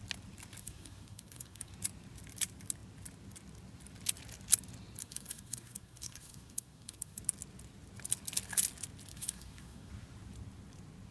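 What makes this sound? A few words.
watch bracelet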